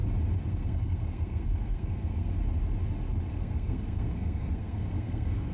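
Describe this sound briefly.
Steady low rumble of a car driving, heard from inside the cabin: engine and tyre noise on a wet road, with no change in pace.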